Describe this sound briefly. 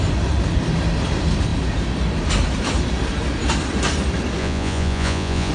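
Freight cars of a manifest train (tank cars and covered hoppers) rolling past close by: a steady rumble of wheels on rail.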